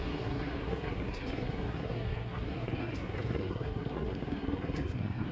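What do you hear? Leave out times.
Motorcycle engine running at road speed, heard along with wind and tyre noise.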